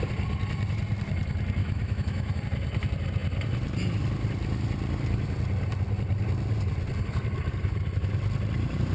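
Polaris Trailblazer 250's single-cylinder two-stroke engine running steadily while the quad sits stuck in mud with its wheels spinning.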